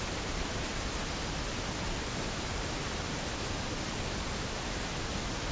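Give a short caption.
Steady pink noise: an even hiss like soft static from a radio not tuned to a station.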